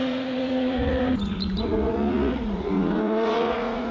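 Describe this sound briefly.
Suzuki GSX-S750 motorcycle's inline-four engine running hard through a series of bends.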